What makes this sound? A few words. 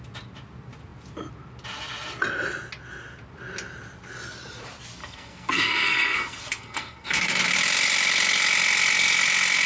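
power wrench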